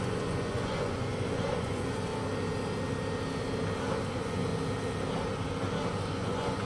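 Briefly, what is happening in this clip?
Volvo excavator's diesel engine running steadily under load while the tilted bucket pours out gravel.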